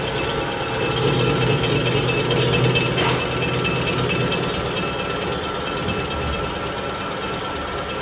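Lathe running, spinning an air-cooled Porsche 964 cylinder head held in a fixture while it is machined to the late-model register: a steady mechanical whir with a few steady tones over it. It cuts off suddenly near the end.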